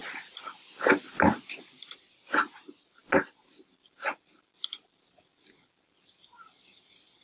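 Computer mouse clicks and desk knocks picked up by a desk microphone: a dozen or so short clicks at irregular intervals. The loudest two, about a second and a half and three seconds in, carry a dull thud.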